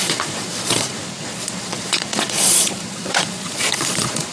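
A few faint, short clicks and light knocks a second or so apart, the sharpest about halfway through, over quiet room noise.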